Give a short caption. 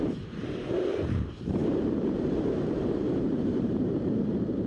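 Rushing airflow of a hang glider in flight buffeting a helmet camera's microphone: a loud, steady wind noise that dips briefly a few times.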